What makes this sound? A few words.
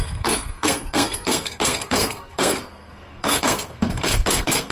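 hammer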